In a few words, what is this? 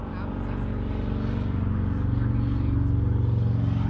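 engine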